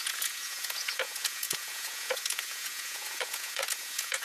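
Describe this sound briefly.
Hammer striking a chisel and pry bar to break apart an old wooden chair: dozens of sharp, irregular knocks and taps, with scrapes as slats held by rusted screws are pried loose.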